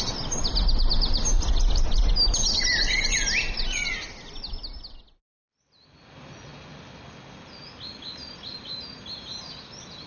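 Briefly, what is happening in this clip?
Many birds chirping and trilling over an outdoor ambience with a low rumble, opening with a short falling series of whistled notes.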